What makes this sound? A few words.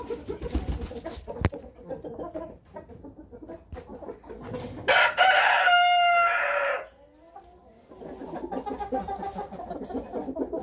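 rooster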